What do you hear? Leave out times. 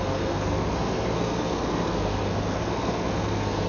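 Engine of a large bandsaw sawmill running steadily, its deep note shifting up and down several times.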